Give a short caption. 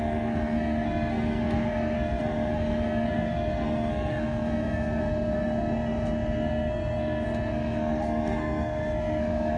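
Airbus A320's IAE V2500 turbofan engines buzzing at climb thrust, heard from inside the cabin: a loud, steady drone of many held tones over a low rumble.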